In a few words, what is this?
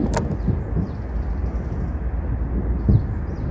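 rumble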